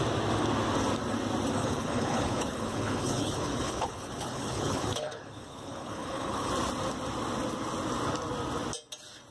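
Egg mixture sizzling on a flat street-stall griddle against steady street-traffic noise. Near the end a metal spatula clicks and scrapes against the griddle several times in quick succession as the mixture is chopped and stirred.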